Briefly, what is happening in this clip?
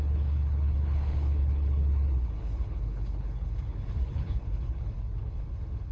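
1974 Ford F-250 pickup heard from inside the cab while driving.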